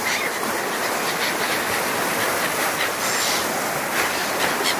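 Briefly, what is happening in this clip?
Surf washing steadily over shoreline rocks, with a few short bird calls above it.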